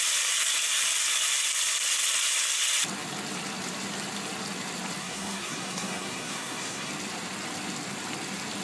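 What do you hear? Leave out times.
Spiced tomato masala gravy sizzling in a pan, a loud hiss.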